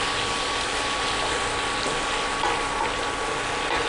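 Chili-tomato sambal sizzling in a frying pan while it is stirred with a wooden spatula, with a few light knocks of the spatula against the pan. The paste is being cooked down until its oil rises to the top.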